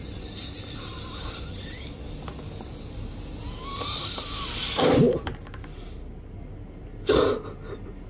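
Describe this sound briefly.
Breath rushing into a latex balloon as it is blown up with effort, a long hissing stretch.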